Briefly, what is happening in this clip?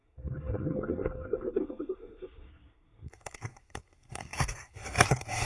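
River water heard through a diver's underwater camera.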